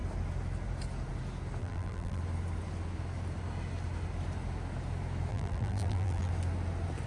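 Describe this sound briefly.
City road traffic.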